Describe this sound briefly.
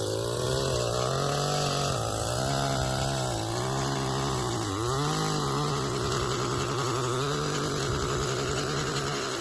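Gas-powered stick edger's small engine running and revving up and down as its blade cuts along a sidewalk edge.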